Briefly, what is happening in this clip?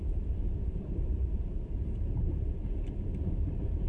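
Passenger train carriage running along the track: a steady low rumble throughout.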